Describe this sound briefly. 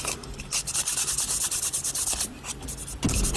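Rapid back-and-forth strokes of a thin flat tool scraping and sanding along a plastic model-kit fairing part, in quick uneven runs with short pauses.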